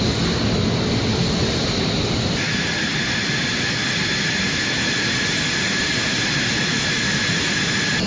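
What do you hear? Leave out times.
Fighter jet engines running on the ground.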